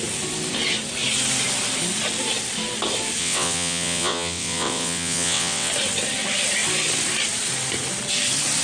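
Metal ladle stirring and scraping around a wok while the sauce in it sizzles steadily. About halfway through, the ladle clinks sharply against the wok several times in a row.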